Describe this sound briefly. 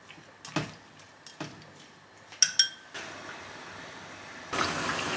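Glassware and wooden chopsticks clinking.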